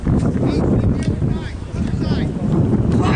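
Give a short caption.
Wind buffeting the microphone in a low, gusting rumble.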